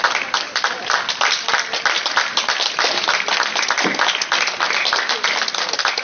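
A group of people clapping their hands, many sharp, irregular claps overlapping, with voices mixed in.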